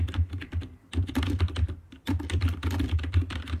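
Typing on a computer keyboard: a fast run of keystrokes, broken by short pauses about one and two seconds in.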